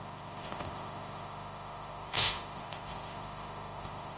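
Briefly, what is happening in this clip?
K'nex plastic rods and connectors handled and clicked together: scattered small clicks and light plastic taps.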